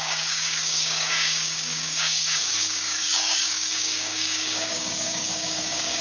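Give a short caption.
4-inch side milling cutter on a Tormach PCNC 1100 mill slotting an aluminium heat sink, a steady machining noise with faint tones that shift as it cuts.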